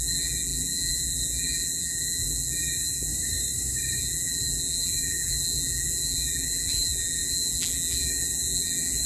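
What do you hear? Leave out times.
Steady chorus of night insects such as crickets, shrilling high and pulsing, over a low rumble.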